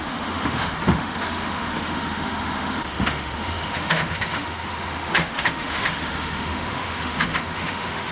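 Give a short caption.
Diesel garbage truck (Peterbilt 320 with a Heil Durapack 7000 rear-loader body) idling with a steady high tone over the engine hum.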